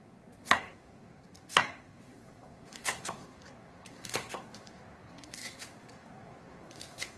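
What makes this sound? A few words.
blender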